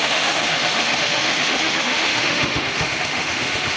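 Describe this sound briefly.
FOXSEW FX5020H extra heavy duty programmable pattern sewing machine running, its needle stitching a pattern through thick webbing strap.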